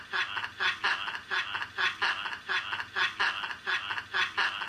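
Hearty human laughter, played back from a computer: an even run of short 'ha' bursts, about three a second, that cuts off suddenly near the end.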